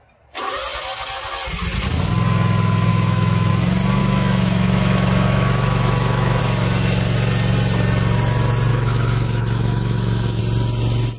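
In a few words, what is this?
mower engine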